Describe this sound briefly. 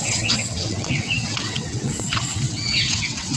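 Birds calling.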